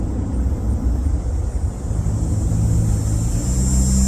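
Steady low outdoor rumble, joined about halfway through by a low steady hum and, near the end, a thin high-pitched band.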